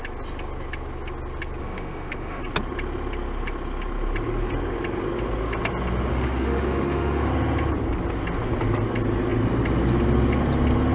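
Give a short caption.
Car engine and road noise heard from inside the cabin, growing louder and rising in pitch as the car gathers speed.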